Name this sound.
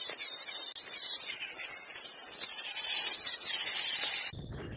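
hiss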